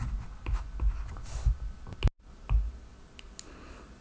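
Low room rumble with a few faint clicks, cut off abruptly a little past halfway, followed by very faint room tone.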